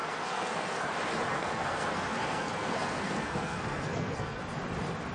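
Steady road and wind noise of a moving camper van, cutting off suddenly near the end.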